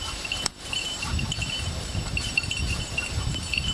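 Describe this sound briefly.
Small metal bells jingling on and off over a low rumble.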